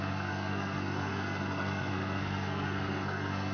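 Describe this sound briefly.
Ebro 460 tractor's Perkins four-cylinder diesel running steadily while its mounted hydraulic crane swings and works the grapple.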